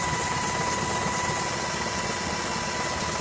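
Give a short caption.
Steady aircraft engine noise with a constant high whine, as heard on board the aircraft.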